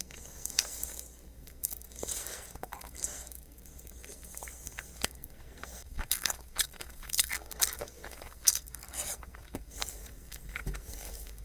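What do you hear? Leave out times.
Close-up mouth sounds of a person eating mutton curry, mutton fat and rice by hand: irregular crunching, biting and wet chewing and smacking.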